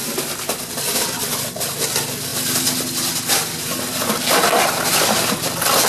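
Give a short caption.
Sheets of small-bubble plastic bubble wrap crinkling and rustling as they are handled and tucked into place, with irregular sharper crackles.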